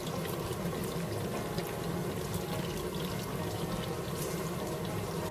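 Chunks of pork back fat and sliced green onion sizzling steadily in hot oil in a wok as the fat is fried to render out its grease.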